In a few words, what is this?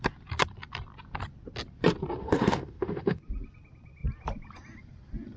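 plastic packaging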